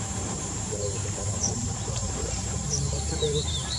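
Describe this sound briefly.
Forest ambience: a steady high insect drone, with a few short bird chirps scattered through it over a low background rumble.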